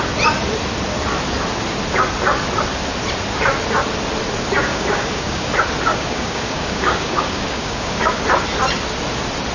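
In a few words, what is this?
cockatoo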